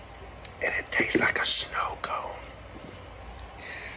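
A man's breathy, whispered mouth sounds with a few lip-smack clicks, savouring a sip of beer, lasting about a second and a half from about a second in.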